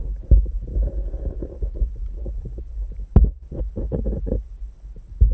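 Muffled underwater knocks and a steady deep rumble on an underwater action camera's microphone as it is moved about in the water, with three louder knocks about half a second in, midway and near the end.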